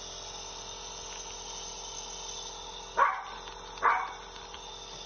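A small dog barking twice, short high yelps about a second apart, about three seconds in. Under it runs the steady hum of a compressor nebulizer.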